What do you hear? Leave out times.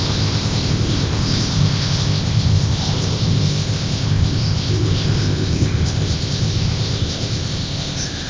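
Many sparrows chirping and chattering together in a tree, a dense overlapping chorus of short calls.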